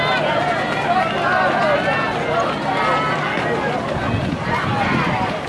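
Indistinct voices of spectators in the stands at a track race: several people talking and calling out at once, none of it clear words.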